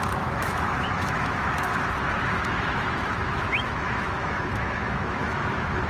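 Steady rumble of highway traffic, with three or four short, faint rising chirps over it.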